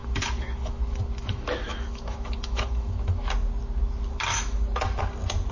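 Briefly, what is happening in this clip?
Small clicks and knocks of hands and a screwdriver handling a laptop's plastic bottom case.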